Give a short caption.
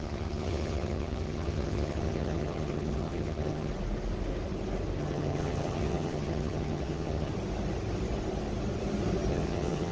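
Interior running noise of a Gillig trolley-replica hybrid transit bus under way.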